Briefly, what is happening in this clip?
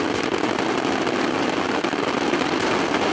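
Daytime fireworks: a continuous, dense barrage of bangs and crackling from bursting aerial shells and firecrackers, with no pauses.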